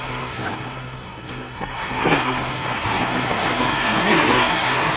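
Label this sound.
ocean waves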